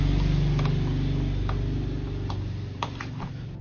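A low, steady engine-like hum that fades away gradually and is gone near the end, with a few faint clicks over it.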